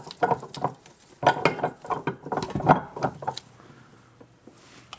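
Steel gears and shaft of an NV3500 manual transmission clinking and knocking against each other as they are worked by hand in the opened case. A quick run of clinks for about three and a half seconds, then it quietens.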